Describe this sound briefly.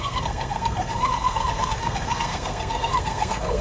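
Electric motors and gear trains of RC scale crawler trucks whining as they crawl over rough ground. The pitch rises and falls with the throttle.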